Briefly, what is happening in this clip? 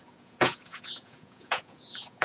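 Soft handling noise of paper and card pages as thread is pulled through and looped around the stitching holes: scattered short scrapes, rustles and light clicks.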